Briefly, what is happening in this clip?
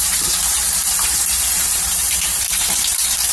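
Diced potatoes and onions sizzling in hot oil in a stainless steel pan, stirred with a wooden spatula that knocks and scrapes against the pan.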